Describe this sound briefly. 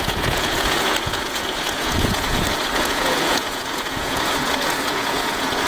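Bicycle-powered blender whirring steadily as it is pedalled, blending a smoothie of fruit chunks and ice.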